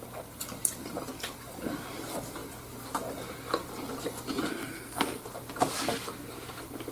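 Two people chewing dry, crispy oven-baked pizza rolls: faint, irregular small crunches and clicks.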